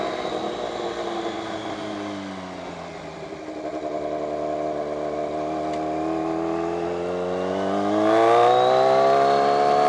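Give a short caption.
2006 Kawasaki ZX-14 inline-four engine on the move, heard with wind rush on a helmet camera.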